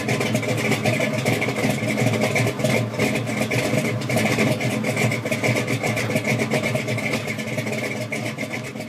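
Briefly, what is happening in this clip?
Engine of a 1987 Chevrolet Monte Carlo SS pro street car running at a steady, loud level.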